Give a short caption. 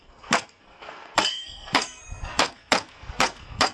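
Strings of rapid 9 mm pistol shots from a Grand Power XCalibur red-dot pistol, with short pauses between strings, and steel targets ringing when hit.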